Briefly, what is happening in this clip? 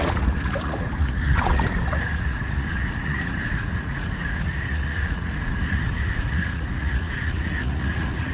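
Wind on the microphone over shallow lagoon water, as a steady low rumble.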